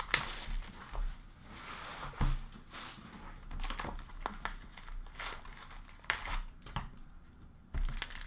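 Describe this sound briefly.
Upper Deck hockey card packs being torn open by hand: repeated crinkling and tearing of the pack wrappers, in irregular bursts, with cards handled in between.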